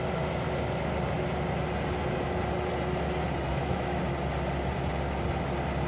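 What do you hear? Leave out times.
Kubota V2003-TE four-cylinder turbo diesel of a 2001 Bobcat 773 skid steer running steadily.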